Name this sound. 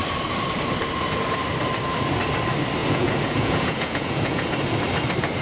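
train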